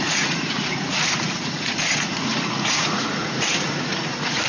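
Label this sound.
footsteps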